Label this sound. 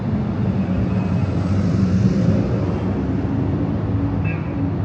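street traffic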